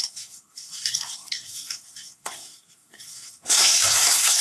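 Hand squeezing and mixing grated cassava in a ceramic plate, with faint squishing and small clicks against the plate. About three and a half seconds in, a steady hiss of running water starts and becomes the loudest sound.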